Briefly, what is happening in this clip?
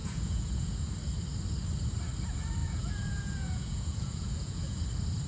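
Evening rural ambience: a steady, high-pitched insect chorus over a low rumble.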